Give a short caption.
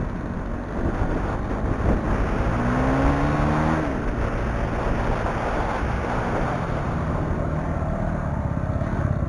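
Off-road motorcycle engine running under load on a dirt trail, revs rising and falling as the rider works the throttle and gears.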